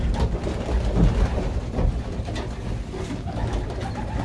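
Domestic pigeons cooing softly in a loft, after one sharp knock at the very start.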